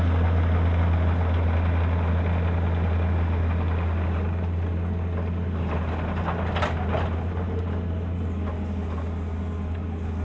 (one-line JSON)
{"title": "Am Treptower Park, Berlin - factory premises between S-Bahn tracks", "date": "2013-05-17 14:40:00", "description": "self-driving mobile crane vehicle moves on a low-loader\n(SD702, Audio technica BP4025)", "latitude": "52.49", "longitude": "13.46", "altitude": "38", "timezone": "Europe/Berlin"}